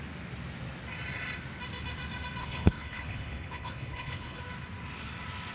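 A distant horn-like tone sounding on and off over steady outdoor noise, with one sharp click about halfway through.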